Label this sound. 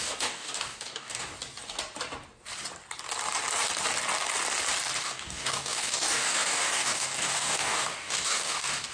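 paper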